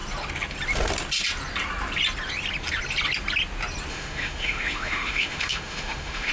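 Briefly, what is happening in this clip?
A flock of caged budgerigars chattering: many short chirps, warbles and squawks in overlapping bursts.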